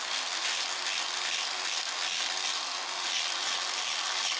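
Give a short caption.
Hand-held angle grinder with a sanding disc running against the wooden bowl of a ladle: a motor whine under scratchy abrasive rubbing as the wood is sanded.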